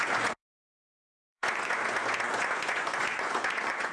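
Audience applauding, dense clapping throughout, broken about half a second in by roughly a second of dead silence where the sound drops out entirely.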